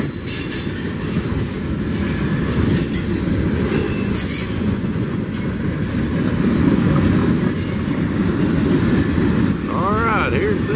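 A CSX freight train's boxcars and covered hoppers rolling past, a steady loud rumble of steel wheels on rail with scattered sharper clicks and squeaks from the wheels.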